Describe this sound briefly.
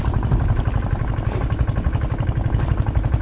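An engine running steadily with a low, even hum. A few short clicks and rattles come from crawfish being sorted by hand in a plastic crate.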